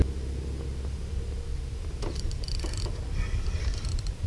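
Wind buffeting the microphone, loud at first and cut off abruptly a moment in, then a low steady rumble of wind.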